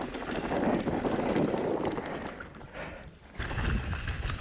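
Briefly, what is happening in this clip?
Mountain bike descending a dirt trail, with tyres on loose ground, the bike rattling over bumps and wind buffeting the helmet-camera microphone.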